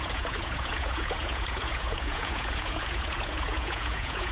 Running Stream with rocks splashing, rubbing, gravel, walking
Recorded with an iPhone SE. A soothing steady stream with some nearby pebbles being lightly tossed into the water. Some rubbing of hands & rocks, and light walking on nearby stones. Some light humming from a nearby road.
Thank you for using my sound for your project.
splash, crunch, plunk, pebbles, river, relaxing, nature, creek, soothing, walking, gentle, flow, relax, flowing, ambient, rocks, water, water-flow, stream, field-recording, babbling, brook, stones, rubbing